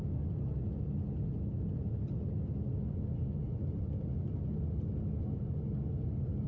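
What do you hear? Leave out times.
Steady low rumble heard inside the cabin of a Boeing 777 flying with its right Pratt & Whitney PW4000 engine wrecked by a fan-blade failure and its cowlings torn off.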